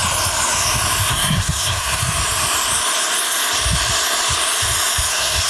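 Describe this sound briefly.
Brazing torch flame hissing steadily over an uneven low rumble, heating a cracked cast-iron steam chest casting to red heat while brazing rod is fed into the crack.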